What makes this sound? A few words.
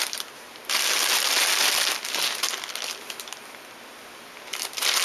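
plastic bag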